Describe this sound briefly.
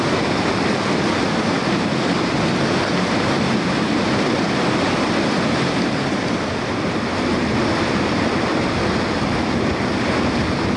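Steady rush of water and wind buffeting the microphone aboard a small boat on open harbour water.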